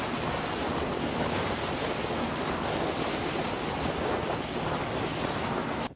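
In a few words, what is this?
wind and water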